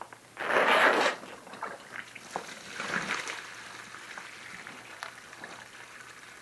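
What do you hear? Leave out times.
A soft-sided cooler bag being emptied and handled: water poured out of it onto the ground, with rustling of the bag and scattered clicks from its straps and buckles. Several short, loud spells of noise.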